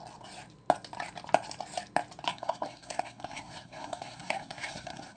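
Metal spoon stirring a grainy, oily seasoning mix in a stainless steel bowl, scraping and clinking against the metal in quick, irregular strokes. The clinks start about a second in.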